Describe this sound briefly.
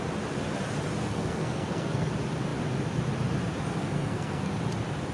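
Steady low rumble of road traffic, with no single vehicle passing distinctly.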